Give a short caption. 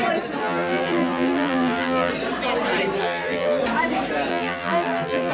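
Steady chatter of many overlapping voices in a busy restaurant dining room, with no single voice standing out.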